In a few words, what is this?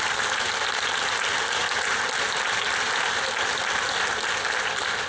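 applause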